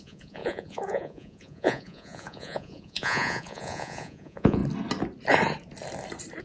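A toddler eating with a fork: chewing and mouth sounds, with a few short clicks and knocks as the fork works the food on the ceramic plate. The loudest knock comes about four and a half seconds in.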